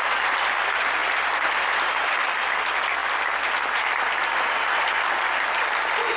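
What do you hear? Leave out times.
Large stadium crowd applauding steadily and at length, a dense even wash of clapping that neither builds nor fades.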